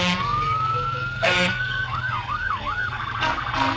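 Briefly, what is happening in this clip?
Fire truck sirens wailing as the trucks pass slowly, several rising-and-falling sweeps overlapping.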